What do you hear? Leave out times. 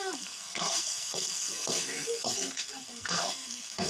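Potatoes and greens sizzling in oil in a black iron wok over a wood fire, stirred with a spatula that scrapes and knocks against the pan in repeated, irregular strokes.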